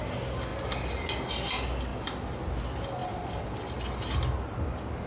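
Handheld metal grater rubbing over a block of mozzarella cheese, a faint scraping with light clinks of the grater against the steel plate, one sharper clink about one and a half seconds in.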